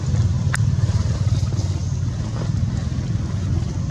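Steady low rumble of outdoor background noise, with a sharp click about half a second in and a fainter click near the end.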